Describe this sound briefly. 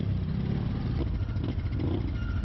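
ATV engine revving hard as it pushes through deep water.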